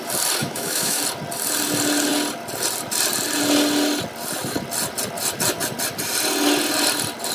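A turning gouge cutting a spinning wood blank on a wood lathe: a continuous hissing scrape as shavings peel off, with a low hum coming in briefly three or four times.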